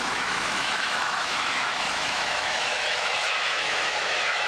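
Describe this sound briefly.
Airbus EC135 rescue helicopter's turbines and rotors running at takeoff power as it lifts off from a field, hovers and climbs away, steady and loud throughout.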